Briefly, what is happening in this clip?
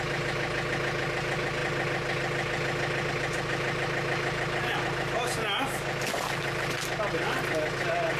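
John Deere tractor-backhoe's diesel engine idling steadily, with scattered sharp metal clanks and knocks as a steel ripper shank is pinned onto the backhoe stick.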